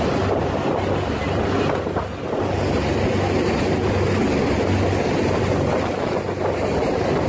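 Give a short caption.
Fishing boat's engine running steadily under way: a constant low hum beneath a loud rush of wind and water past the hull.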